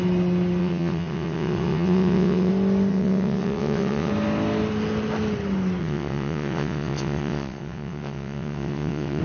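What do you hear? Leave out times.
Acura Integra's B17A 1.7-litre DOHC VTEC four-cylinder engine heard from inside the cabin, held at high revs at highway speed.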